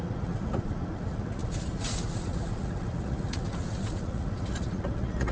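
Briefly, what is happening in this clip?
Truck engine idling steadily as a low, even rumble.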